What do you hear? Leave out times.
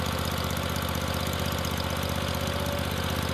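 Ventrac compact tractor's engine being started.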